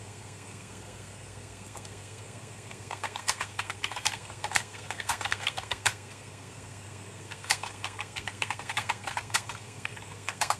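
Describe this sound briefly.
Computer keyboard typing: two runs of quick keystrokes.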